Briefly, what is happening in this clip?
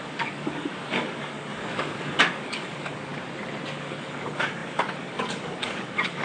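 Irregular sharp cracks, knocks and creaks of fibreglass motor yachts being crushed and ground against each other and the pontoons by the hull of a turning cement cargo ship.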